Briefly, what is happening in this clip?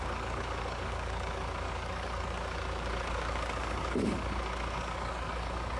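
Ford 6810 tractor's diesel engine running steadily as it pulls slowly forward with a loaded-up grain trailer hitched on. There are a few short knocks.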